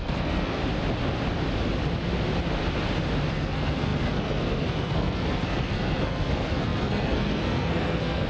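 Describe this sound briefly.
Düden Waterfall in flood, swollen with muddy water after heavy rain, plunging over the sea cliff: a loud, steady rush of falling water.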